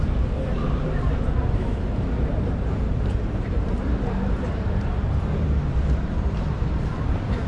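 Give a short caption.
Busy city street ambience: indistinct chatter of passers-by over a steady low traffic rumble.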